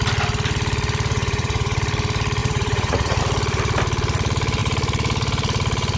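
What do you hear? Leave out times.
Small motor in a miniature model diesel engine running steadily, driving a belt to a toy sugarcane roller press, with a few faint clicks.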